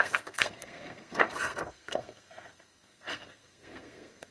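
Pages of a glossy magazine being turned by hand: quiet paper swishes and flaps in a quick run over the first couple of seconds, then a couple of faint touches of paper.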